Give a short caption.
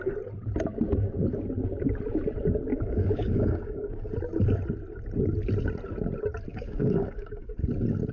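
River water gurgling and sloshing close to the microphone during spearfishing, muffled, with many small knocks and scrapes.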